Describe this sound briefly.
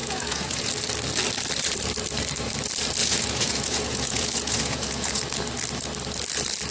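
Clear plastic packaging crinkling in irregular bursts as cloth face masks are handled and pulled from their bags.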